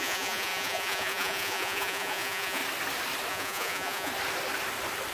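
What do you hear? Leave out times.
Steady rush of running water from a garden water feature, with a faint steady hum beneath it.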